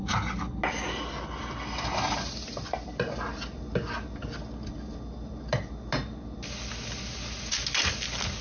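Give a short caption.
Kitchen cooking sounds.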